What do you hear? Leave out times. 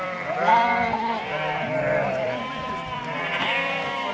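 A flock of sheep bleating, many calls overlapping one another as the animals move together.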